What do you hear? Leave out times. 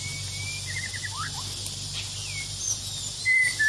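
White-rumped shama singing and calling.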